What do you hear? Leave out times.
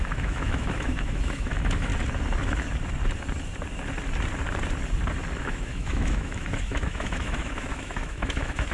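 Mountain bike riding fast down a dirt trail: tyres running over the ground and the bike rattling over bumps, with wind rumbling on the microphone.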